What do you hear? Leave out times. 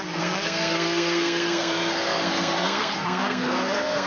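Drift car engines revved hard in quick blips.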